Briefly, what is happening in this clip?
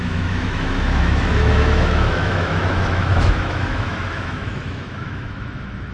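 A motor vehicle driving past.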